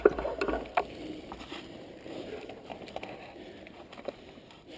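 Mountain bike rolling slowly over a dirt trail: a few sharp rattling knocks in the first second, then faint rolling noise with small scattered clicks. Wind rumbles on the microphone at the start and fades within the first second.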